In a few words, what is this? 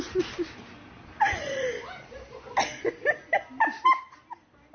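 laughter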